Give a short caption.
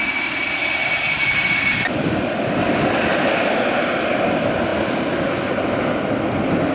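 Il-76 jet transport's turbofan engines flying past low: a steady high-pitched whine over a rushing noise.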